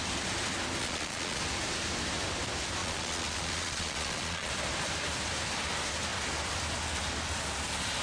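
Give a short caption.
Steady hiss of rain, with the low rumble of a slow-moving BNSF grain train of covered hopper cars rolling past.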